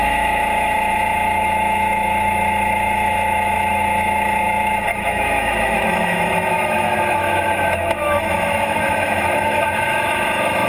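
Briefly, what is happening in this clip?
Suzuki DL650 V-Strom's V-twin engine running under way, heard close up from the engine guard with heavy wind and road noise.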